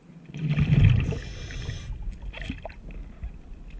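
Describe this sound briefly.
Muffled underwater noise from a submerged camera.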